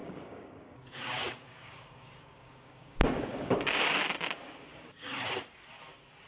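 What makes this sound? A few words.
firework rocket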